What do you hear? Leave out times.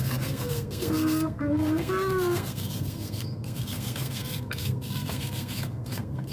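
Repeated rubbing strokes on a motorcycle engine part being cleaned of oil grime.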